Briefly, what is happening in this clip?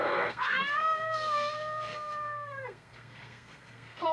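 Two long drawn-out meows.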